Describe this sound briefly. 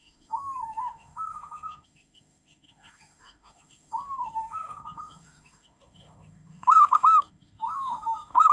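Zebra dove cooing.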